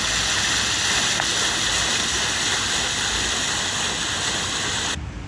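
Steady rushing and splashing of water, with one sharp click about a second in. The water sound cuts off abruptly about four and a half seconds in, leaving a much quieter background.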